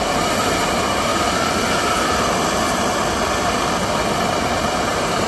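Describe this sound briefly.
MAP gas hand torch burning with a steady hiss, its flame heating a clogged chainsaw spark arrestor screen red hot to burn off the carbon deposits.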